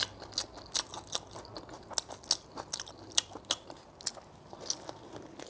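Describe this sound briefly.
Chewing a mouthful of Chinese spring pancake rolled around stir-fried shredded potato and roast duck: many short, irregular crunchy clicks and smacks.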